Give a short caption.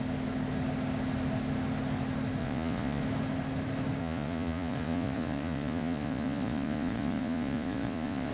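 Inside a 1998 Orion V transit bus under way.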